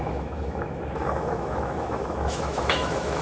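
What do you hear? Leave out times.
Macaroni boiling hard in a stainless-steel pot, heard as a steady noise, broken by a few sharp knocks of kitchenware.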